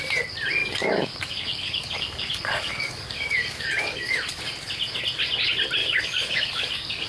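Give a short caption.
Rainforest ambience.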